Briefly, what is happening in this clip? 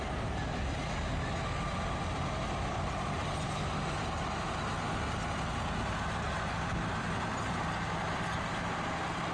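Diesel engines of heavy earthmoving machinery, a bulldozer and dump truck, running steadily under work, the engine note shifting a few times.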